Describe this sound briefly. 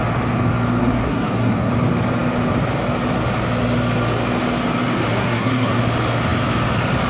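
The four-cylinder turbo diesel of a 2006 John Deere 5425 tractor, running steadily as the tractor is driven.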